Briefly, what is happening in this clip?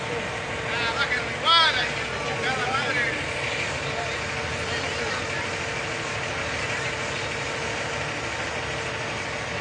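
Tractor-trailer engine idling.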